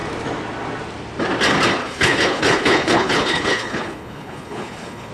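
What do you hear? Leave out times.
Large excavator demolishing concrete: the engine runs steadily.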